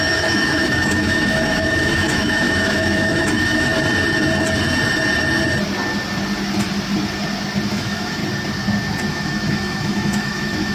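Horizontal ribbon blender running with a load of powder: a steady machine hum with a thin whine over it and a light tick about once a second as the ribbon shafts turn. The level drops a little about halfway through.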